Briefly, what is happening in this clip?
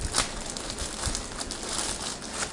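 Plastic courier mailer and clear plastic wrapping crinkling and rustling as hands open the package and pull out a folded saree.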